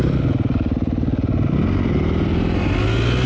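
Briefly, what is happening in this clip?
Single-cylinder enduro dirt bike engine running on a rocky trail, its revs rising and falling as it is ridden, with clatter from the rocks.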